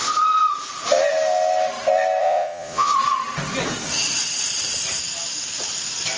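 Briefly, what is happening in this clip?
Two steam whistles of different pitch on double-headed steam tram locomotives.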